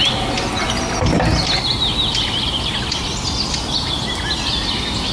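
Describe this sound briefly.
Small birds chirping.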